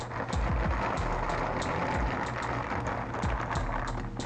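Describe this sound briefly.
Chicken sizzling steadily in a cast-iron skillet, with the crackle and rustle of a plastic salad bag as lettuce is shaken out of it into a bowl, over a low steady hum.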